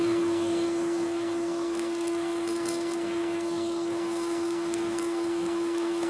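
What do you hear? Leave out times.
Numatic Henry canister vacuum cleaner running steadily with a strong motor hum and rushing suction through the hose nozzle as it picks up crushed crisps from carpet.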